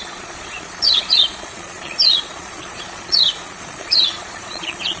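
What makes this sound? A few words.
white-eye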